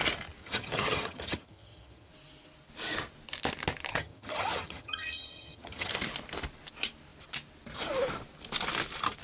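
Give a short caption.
Stationery and accessories being handled: plastic packaging crinkling, fabric bag rustling and scraping, and a scatter of light taps and clicks.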